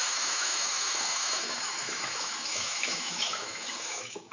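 Hot water running from a bathroom tap as a lathered shaving brush is rinsed under it to wash out the soap. The water sound drops a little under two seconds in and stops near the end.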